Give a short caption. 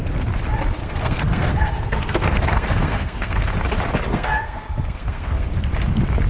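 Mountain bike ridden fast down a rough dirt singletrack: a constant low rumble of wind on the microphone and tyres on dirt, with steady rattling and knocks from the bike over roots and stones.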